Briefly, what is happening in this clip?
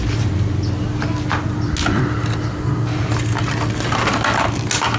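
Hard, dried lim xanh (Ganoderma) mushrooms clacking and knocking against each other and the wooden floor as they are handled and picked up. There are a couple of single knocks.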